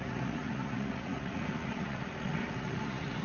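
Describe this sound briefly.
NJ Transit ALP-45DP dual-mode locomotive standing at the platform with its machinery running: a steady, loud low drone.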